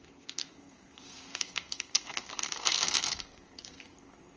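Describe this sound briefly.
Crinkling of a plastic ramen seasoning packet being handled and shaken out over a pot.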